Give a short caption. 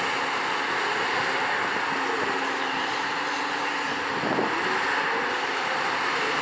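Doosan DX235LC-5 crawler excavator's Doosan DL06P diesel engine and hydraulics running while it digs soil, with a steady hum through the first two-thirds.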